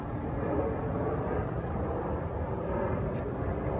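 Four Boeing F/A-18 Super Hornet jets flying in a diving diamond formation, their engines heard as a steady, distant jet noise.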